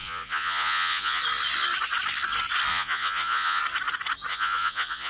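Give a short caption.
A chorus of pond frogs calling in rapid pulsing trills, with birds chirping over it.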